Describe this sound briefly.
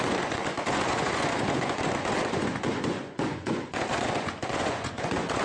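Fireworks going off in a rapid barrage of firecracker bangs.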